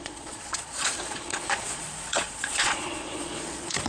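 Scattered light clicks and rustles of a Magpul MS3 rifle sling's nylon webbing and metal clip being handled, with a few sharper clicks about a second in and near the end.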